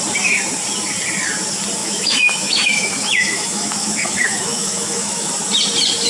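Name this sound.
parakeet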